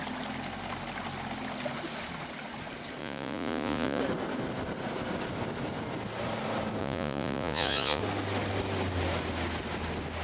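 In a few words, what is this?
boat engine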